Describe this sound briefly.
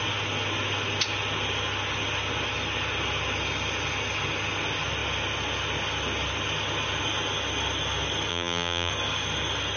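Gas torch flame burning steadily with a loud hiss and a low hum underneath, heating small metal pieces on a honeycomb soldering board.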